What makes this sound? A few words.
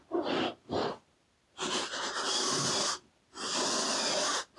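cordless drill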